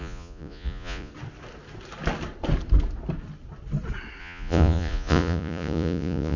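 Footsteps going down a carpeted indoor staircase: irregular dull thumps and knocks, with a sharper knock about four and a half seconds in.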